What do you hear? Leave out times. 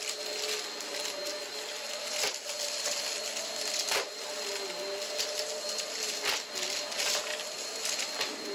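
Vacuum cleaner running steadily over a rug, its motor hum wavering and dipping now and then, with many sharp crackles of crunchy dirt being sucked up.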